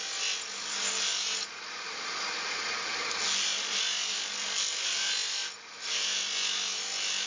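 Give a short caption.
Steel knife blade being ground on a motor-driven abrasive grinding wheel: a harsh, continuous grinding hiss over the steady hum of the electric motor. It breaks off briefly several times as the blade is lifted from the wheel.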